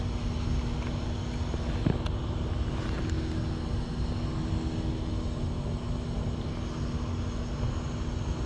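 A steady mechanical drone holding two constant tones, over an even rush of noise, with one short click about two seconds in.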